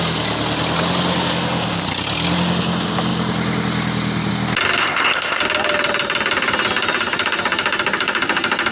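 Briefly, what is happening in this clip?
A vintage tractor engine running steadily while pulling a plough.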